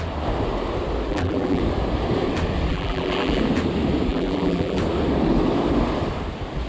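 Ocean surf breaking and washing up the beach, with wind buffeting the microphone. A faint click repeats about once a second.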